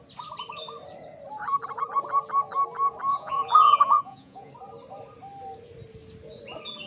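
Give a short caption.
Male zebra dove (perkutut) in strong breeding condition singing.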